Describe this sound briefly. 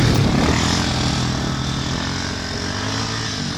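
Huansong 350 quad bike's engine running under held throttle while the quad carries two riders in a wheelie.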